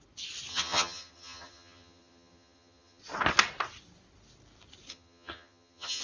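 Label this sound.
paper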